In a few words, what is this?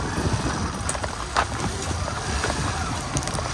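scooter engine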